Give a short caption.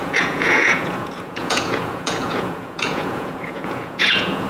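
Close-up eating sounds: irregular sharp clicks and crackles of a lobster's shell being picked apart by hand, mixed with chewing.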